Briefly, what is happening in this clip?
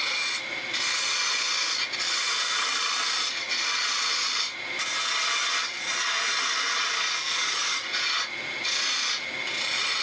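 Wood lathe turning a spindle blank while a hand-held turning tool cuts it: a continuous hissing, scraping cut broken by many short gaps.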